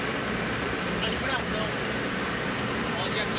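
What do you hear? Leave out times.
Steady drone of a Jacto K3000 coffee harvester's Yanmar engine running under harvesting load, heard from inside the cab, with a man's voice talking over it.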